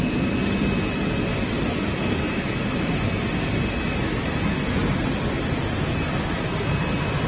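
Plastic spiral-hose extrusion line for vacuum cleaner hose running: a steady, even machinery noise with a faint high whine.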